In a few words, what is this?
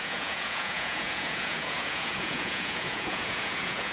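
steam locomotive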